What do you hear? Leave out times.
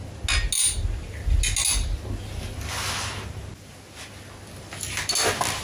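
Irregular metallic clicks and clinks of a socket wrench and extension working on steel cylinder-head bolts as they are tightened by angle on a freshly gasketed head.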